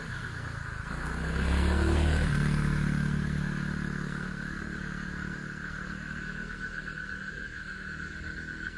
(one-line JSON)
{"title": "桃米里埔里鎮, Taiwan - Frogs chirping", "date": "2016-04-18 19:04:00", "description": "Frogs chirping, Garbage trucks, Traffic Sound", "latitude": "23.94", "longitude": "120.93", "altitude": "471", "timezone": "Asia/Taipei"}